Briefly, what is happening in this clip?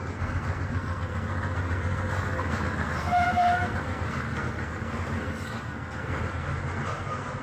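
Passenger train coaches rolling past along the platform, a steady low rumble with fast rail clatter.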